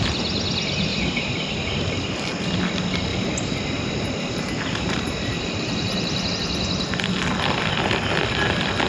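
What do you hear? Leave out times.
A propane camp stove burner runs with a steady hiss and hum.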